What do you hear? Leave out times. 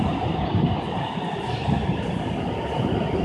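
AnsaldoBreda P2550 light-rail train approaching through a tunnel: a steady rumble.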